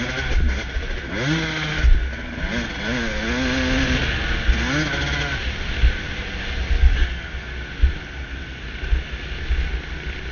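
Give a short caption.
Suzuki RM250 two-stroke single-cylinder motocross engine revving up and down under hard riding, its pitch rising and falling as the throttle opens and closes.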